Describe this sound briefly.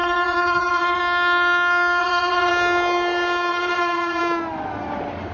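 Kota Jan Shatabdi Express passing at speed.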